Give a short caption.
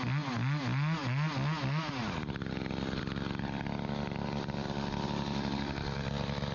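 Gas chainsaw cutting into the trunk of a dead black cherry. The engine pitch repeatedly drops under load and climbs back up as the throttle is worked.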